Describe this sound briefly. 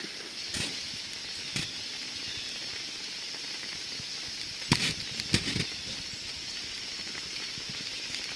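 Lump of pine sap burning with a small open flame in a tin stove under a steel cup of water: a faint steady hiss with a few scattered crackles.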